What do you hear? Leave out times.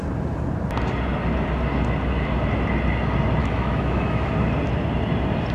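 A long train rolling along the tracks and across a bridge, a steady rumble.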